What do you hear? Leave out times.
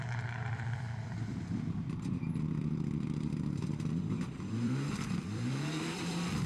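Rally car engines, among them a BMW E30 M3, revving hard as the cars pass one after another. The pitch climbs and drops over and over through gear changes and lifts off the throttle.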